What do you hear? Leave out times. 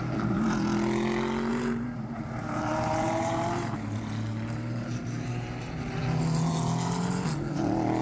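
Several GT race cars passing one after another through a corner, their engines revving up and down through gear changes as they brake in and accelerate out.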